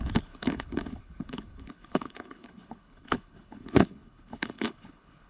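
Knife blade scraping, cracking and clicking against a cooked swimming crab's shell as the meat is picked out: a run of irregular sharp clicks and crackles, the loudest about three and a half seconds in, thinning out near the end.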